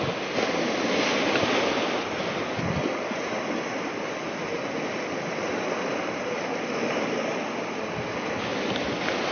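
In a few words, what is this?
sea waves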